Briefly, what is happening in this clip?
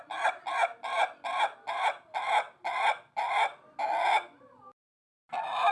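Ayam Ketawa (Indonesian laughing chicken) rooster crowing.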